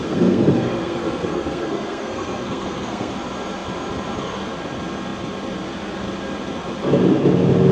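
Steady machinery noise of a heavy-industry factory hall. About seven seconds in, a loud droning hum with several steady tones starts up.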